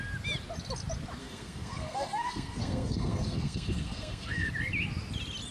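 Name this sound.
bird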